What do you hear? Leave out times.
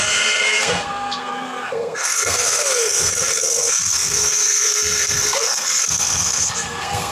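An RC excavator's small electric motors and gearboxes whirring with a steady high whine as the boom, arm and turret move, the pitch gliding up and down with the load.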